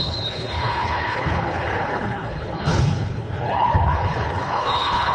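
Volleyball play on a gym floor: the ball hit with a sharp smack about halfway through, repeated dull thuds of ball and feet on the court, two short high squeaks, and players' voices calling out.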